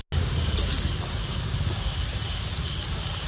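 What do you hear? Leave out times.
Insects chirping in a steady, fast pulsing trill over a low steady hum.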